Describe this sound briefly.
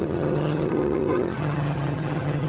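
Big-bore Yamaha Exciter 135 single-cylinder four-stroke engine pulling hard under way. Its pitch climbs through each gear and drops back at each shift, several times over.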